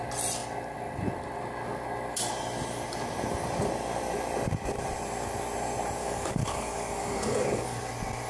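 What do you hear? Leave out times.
A small electric vacuum pump runs with a steady hum while glass mason jars, metal lids and a plastic jar-sealer cover are handled on a table, giving a dozen or so scattered clinks and knocks.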